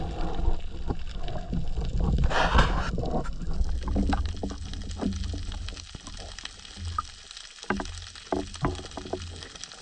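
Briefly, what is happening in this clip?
Water rushing and gurgling over a diver's underwater camera as he moves up toward the surface.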